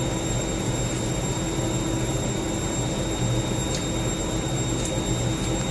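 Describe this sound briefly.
A steady low hum with hiss, broken only by a few faint, soft clicks.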